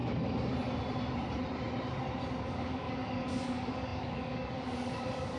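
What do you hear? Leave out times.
Long intermodal freight train of double-stack container cars and trailer-carrying flatcars rolling past, a steady rumble and rattle of steel wheels on rail with a steady low hum.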